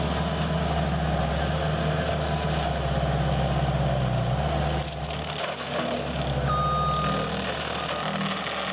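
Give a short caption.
Caterpillar 299C compact track loader's diesel engine running steadily under load while driving a forestry mower head through brush. The reverse alarm beeps in several short runs as the machine backs up.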